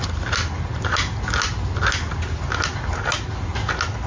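Key being turned back and forth in a newly fitted tailgate lock cylinder, testing that it works: about seven short, sharp mechanical clicks, a little over half a second apart.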